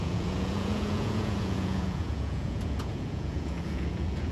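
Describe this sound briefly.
A diesel locomotive engine runs with a steady low drone. Cars pass close by on the road.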